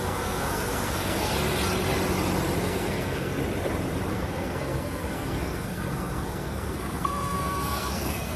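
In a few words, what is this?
reversing alarm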